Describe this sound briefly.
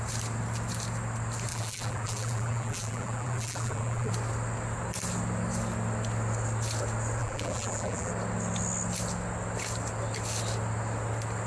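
Footsteps and brush crackling as someone pushes through undergrowth, as scattered sharp snaps and clicks over a steady low hum.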